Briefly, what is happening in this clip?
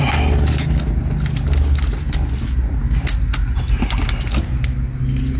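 Scattered light clicks and rattles of hand tools being handled over a low steady hum.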